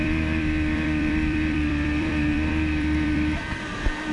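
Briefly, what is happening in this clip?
Sport motorcycle engines running at steady highway speed over wind rush on the camera microphone.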